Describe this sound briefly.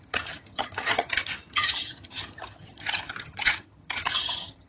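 Toy kitchen pieces, mostly plastic, clattering and clinking as they are rummaged through and moved about in a pile.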